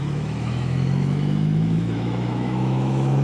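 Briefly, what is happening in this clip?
An engine running.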